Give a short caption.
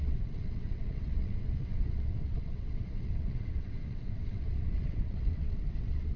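A car driving, heard from inside the cabin: a steady low road-and-engine rumble.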